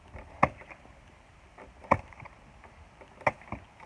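Four sharp knocks, about a second and a half apart, over a faint outdoor background.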